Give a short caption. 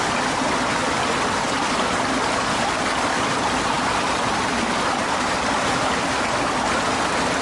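Water running steadily down a tiered waterfall, an even, unbroken splashing rush.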